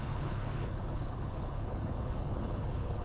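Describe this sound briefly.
Kenworth W900L big-rig diesel engine running under way, heard from inside the cab with road noise: a steady low drone whose note shifts a few times.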